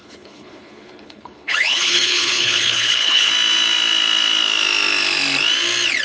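Cordless pipe press tool crimping a copper press-fit fitting: the motor starts suddenly about one and a half seconds in, runs with a steady high whine for about four seconds, then winds down in a falling whine as the press cycle completes.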